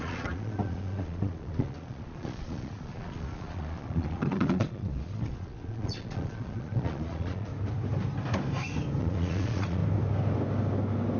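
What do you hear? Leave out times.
Diesel passenger train running, heard from inside the carriage: rail joints clicking and a brief high wheel squeal.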